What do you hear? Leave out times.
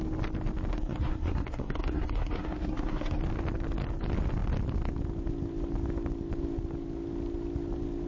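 Mercury 300XS two-stroke V6 outboard on a tunnel-hull speedboat running under way, with rushing water and wind.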